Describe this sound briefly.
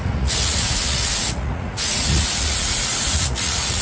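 Compressed-air spray gun with a siphon cup spraying paint: a steady hiss over a low rumble.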